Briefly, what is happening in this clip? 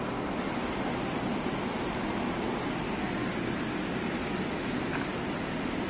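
Steady rush of air from a hot air rework nozzle heating the solder of a surface-mount LED on an LED display module, so the LED can be removed or set in place.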